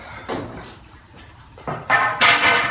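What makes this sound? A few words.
utility knife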